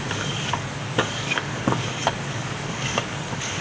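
Sticky lint roller being rolled over the top edges of a jelly roll of fabric strips to pick up cutting fuzz, giving scattered faint ticks as the adhesive lets go of the fabric.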